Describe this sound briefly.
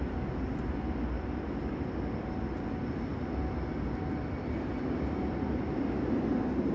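Steady rumbling ambience of a construction site, with a faint steady hum of machinery that fades out late on.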